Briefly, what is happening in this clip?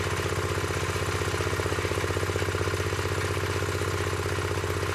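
Small engine of a homemade tracked vehicle running steadily as it pulls a plough through the soil, with some clatter.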